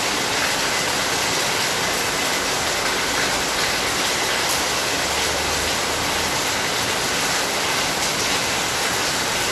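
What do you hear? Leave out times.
A steady, even hiss with no distinct knocks or tones.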